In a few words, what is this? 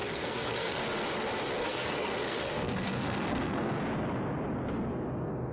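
rumble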